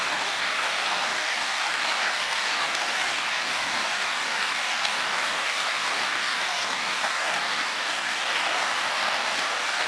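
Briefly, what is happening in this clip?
Steady rain falling, an even hiss, with now and then a single closer drop standing out sharply.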